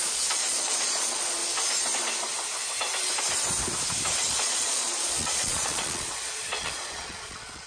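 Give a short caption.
A JR 185 series electric express train coming up and passing close by at speed.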